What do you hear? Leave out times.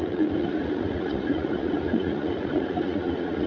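Mathri deep-frying in a large iron kadhai of hot oil: a steady, loud sizzle of hard-bubbling oil over a steady mechanical hum.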